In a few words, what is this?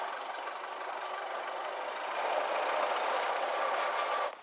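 car engine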